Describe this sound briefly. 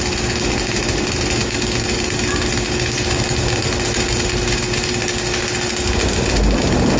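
Flux-cored arc welding: the arc sizzles steadily and without a break as a vertical butt-joint bead is run.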